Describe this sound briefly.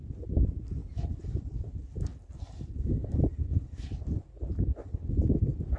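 Wet laundry being handled and hung on a line: cloth rustling and flapping, with irregular gusts of wind buffeting the microphone.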